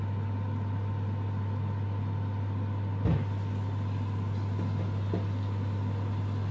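Steady low hum, like a running motor, with a single knock about three seconds in.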